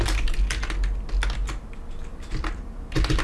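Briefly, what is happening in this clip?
Typing on a computer keyboard: irregular keystrokes in short runs.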